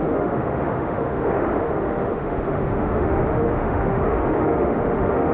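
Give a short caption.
Lava fountains erupting from a row of volcanic vents: a steady rushing roar, with a few brief, sharper bursts as the lava spatters and splashes.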